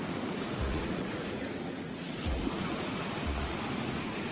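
Ocean surf breaking and washing through the shallows around people wading knee-deep, with a few low thumps.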